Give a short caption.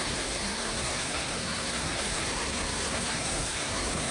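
Minoo Falls, a tall waterfall, pouring into its plunge pool: a steady, unbroken rush of falling water.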